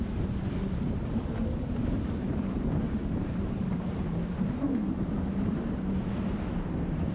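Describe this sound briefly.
Jet ski engine running at speed, its drone wavering and rising and falling with the throttle, under heavy wind buffeting on the microphone and the rush of water and spray.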